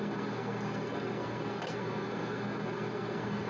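A steady low electrical hum, with one light click about one and a half seconds in.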